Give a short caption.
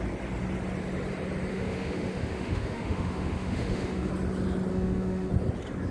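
Road traffic.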